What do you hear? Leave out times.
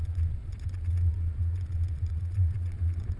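Wind buffeting the microphone of a moving camera during a fast ski descent, a heavy, uneven low rumble.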